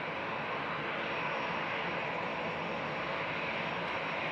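Jet aircraft on its takeoff roll with engines at takeoff power: a steady, even rushing noise.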